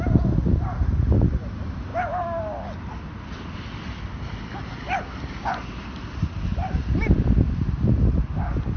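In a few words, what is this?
dog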